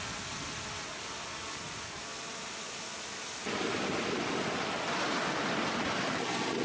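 DJI Mavic Air 2 drone hovering close by, its propellers a steady hum of several pitches. A little over three seconds in this gives way abruptly to louder wind rush and surf, which jumps louder again about five seconds in.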